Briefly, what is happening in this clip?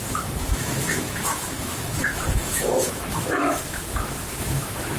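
Beef cattle in a barn pen, heard faintly: scattered soft knocks and shuffling.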